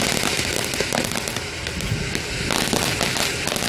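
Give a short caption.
A 200-gram ground fountain firework spraying sparks with a dense, continuous crackle of rapid tiny pops.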